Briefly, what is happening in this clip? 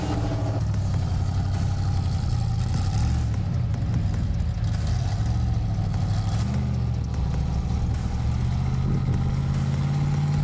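Rock-crawling Jeep's engine working under load as it climbs a steep rock ledge, with the throttle going up and down.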